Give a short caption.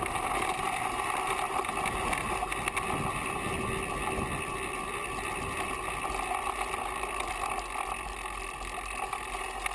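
Riding noise from a mountain bike descending dirt singletrack: wind on the camera microphone and the bike rattling and its tyres rolling over dirt, with a steady whirring underneath.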